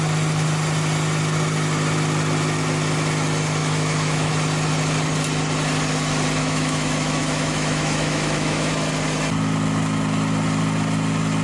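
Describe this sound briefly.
Sears/Roper GT18 garden tractor's 18 hp Briggs & Stratton horizontal twin engine running steadily under load, driving a 42-inch shaft-driven snowblower that is throwing snow.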